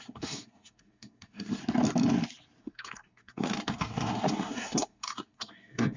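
Cardboard box being opened and handled: scraping and rustling of cardboard in several bursts, the longest around one and a half seconds in and from about three and a half to four and a half seconds in.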